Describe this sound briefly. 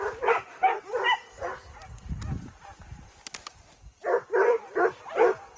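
Hunting dogs barking in rapid yelping series, in two bouts.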